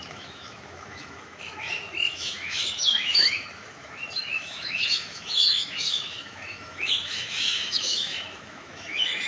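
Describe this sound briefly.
Several small birds chirping.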